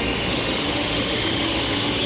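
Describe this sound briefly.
Inside an Alstom-built R160A subway car in motion: steady running noise of the wheels and car with a constant low hum.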